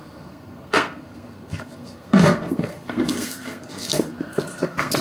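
Kitchen handling sounds while whey protein powder is measured out: a sharp tap about a second in, a louder knock of a container or utensil set down a little later, then a run of small clinks and scrapes.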